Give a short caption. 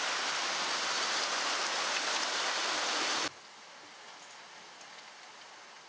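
Heavy rain pouring steadily through a thunderstorm.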